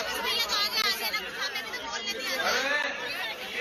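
Men's voices talking over one another in a crowd, an unclear babble of speech.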